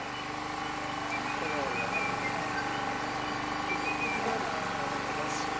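A steady machine-like hum made of several held tones, with faint voices talking over it.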